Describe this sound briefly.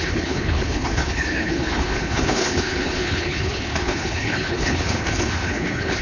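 Double-stack intermodal freight train's well cars rolling past close by: a heavy, steady rumble of steel wheels on rail with regular clacking over rail joints and faint wheel squeal.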